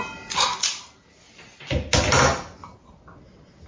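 IRWIN Vise-Grip self-adjusting wire stripper squeezed and released on electrical wires, its jaws gripping and snapping back as they pull off insulation. There are sharp clacks at the start and a louder clack about two seconds in.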